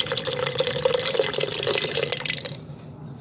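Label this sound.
water pouring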